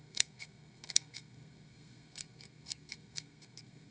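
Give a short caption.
Barber's scissors snipping close to the microphone in single, irregular snips as a haircut begins.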